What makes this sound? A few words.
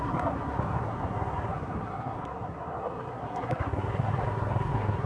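vehicle engine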